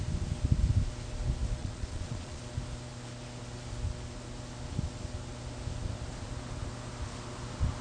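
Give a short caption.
Steady low electrical hum from the powered-up induction heater circuit.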